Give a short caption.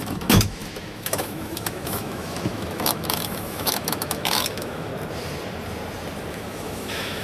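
Handling knocks and clicks on the plastic door trim of a truck cab.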